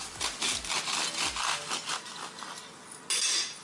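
Serrated bread knife sawing through a crusty bread roll in quick back-and-forth strokes, then a short, louder crunch of crust near the end as the roll is broken open.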